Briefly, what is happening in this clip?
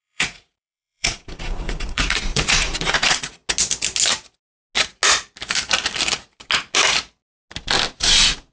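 Hobby tools and small plastic items handled and set down on a workbench: a run of clicks, taps and light scraping, stopping and starting abruptly many times.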